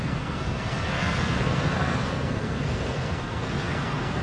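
Boeing 737-700 airliner's twin CFM56-7B turbofan engines at high thrust as the jet rolls past on its takeoff run. A loud, steady jet roar over a low rumble, swelling a second or two in.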